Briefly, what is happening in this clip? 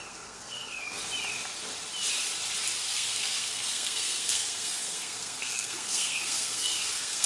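A wire skimmer clinks against a frying pan and plate as fried chicken pieces are lifted out of the oil.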